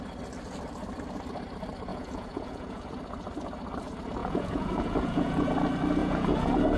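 Yamaha 212 cc four-stroke twin-cylinder outboard, fitted with a 9.9 hp carburetor, running at idle, then throttled up from about four and a half seconds in, its pitch rising and getting louder as the revs climb.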